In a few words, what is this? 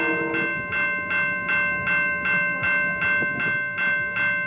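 train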